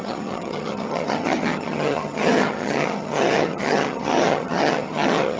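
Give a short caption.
Handheld blow torch hissing steadily.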